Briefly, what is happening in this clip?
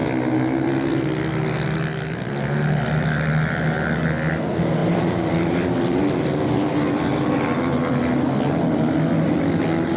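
Several off-road motorcycle engines racing at once. They rev up and down as the bikes slide through the corners on the sand, so the engine note keeps rising and falling.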